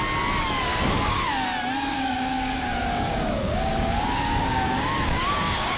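Racing quadcopter's brushless motors (RCX H2205 2633kv) spinning DAL 4-inch tri-blade bullnose props: a whine that rises and falls in pitch with the throttle, dipping about halfway and climbing again near the end.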